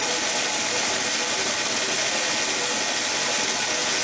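Steady, even mechanical noise with faint steady tones in it, unchanging throughout.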